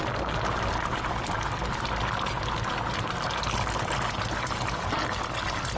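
Blended coconut milk pouring from a blender jug through a mesh strainer into a simmering pot: a faint, steady trickle of liquid.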